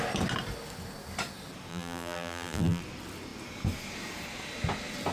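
Dull thumps of hands and dough striking a stainless-steel worktable as a dough log is rolled and pressed, the loudest about two and a half seconds in, with several quicker ones near the end.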